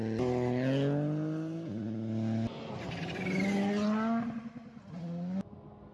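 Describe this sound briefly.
A 2022 Rally1 rally car's turbocharged four-cylinder engine revving hard on a gravel stage. Its pitch climbs and drops sharply with each gear change, over about two passes.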